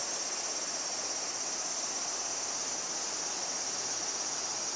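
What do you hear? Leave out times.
A steady, high-pitched chorus of summer insects, shifting in pitch at a couple of points, over the rush of a stream.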